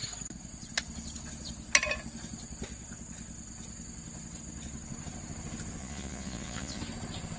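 A small engine running at low speed, faint at first and slowly getting louder, with a steady thin high-pitched tone over it and a few light clicks.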